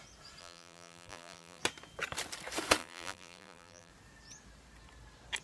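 Handling clatter of small hard objects: one click about two seconds in, then about a second of clicks and rustling, the sharpest near the middle. A few short bird chirps sound faintly in the background.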